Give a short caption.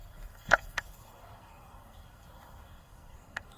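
White-naped jays feeding at a papaya on a wooden rail.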